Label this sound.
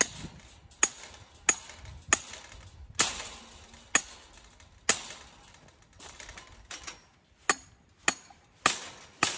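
hammer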